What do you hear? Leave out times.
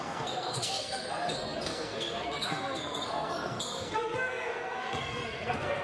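Indoor basketball game: a ball bouncing on a hardwood gym floor among players' and spectators' voices, all echoing in a large gymnasium.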